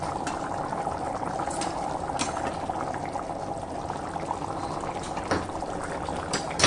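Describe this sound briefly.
Tomato rice bubbling at a hard boil in a pressure cooker pot.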